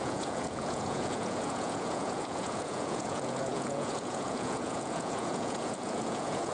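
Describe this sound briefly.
Heavy rain pouring onto flooded ground and puddles: a dense, steady hiss of drops splashing into standing water.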